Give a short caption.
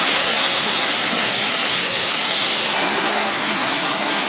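A water tanker truck runs while a pressure hose jet fed from it sprays water onto the paving, making a steady rushing hiss.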